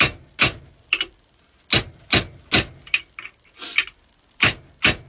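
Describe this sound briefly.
Ball peen hammer striking a stainless steel drift to drive the old handle stub out of a splitting maul head: sharp metal-on-metal blows in quick runs of about three, with lighter taps in between.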